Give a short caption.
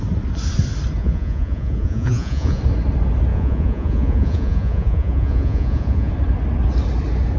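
Wind buffeting the microphone: a steady low rumble, with several brief hissing gusts over it.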